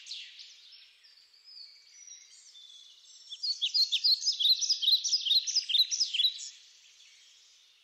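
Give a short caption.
Birdsong.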